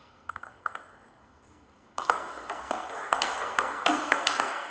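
Table tennis: a few light taps of the ball about half a second in before the serve. From about two seconds in, a rally follows, with the ball clicking sharply off bats and table in quick succession.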